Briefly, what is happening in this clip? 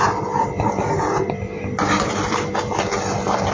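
Flat spatula scraping the bottom of a metal pan while stirring thickening milk and sugar.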